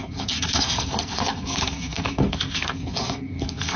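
US paper bills ($20s and $10s) rustling and crinkling as they are handled and counted by hand: many quick, crisp, irregular rustles and flicks.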